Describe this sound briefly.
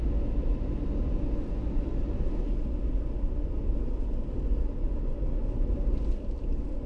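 Steady low rumble of engine and road noise inside the cabin of a Mitsubishi Triton HDX pickup under way.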